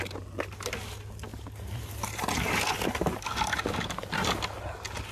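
Crackling and rustling of someone pushing on foot through dry brush and low branches, with twigs snapping and dry pine needles crunching underfoot in many short, irregular clicks.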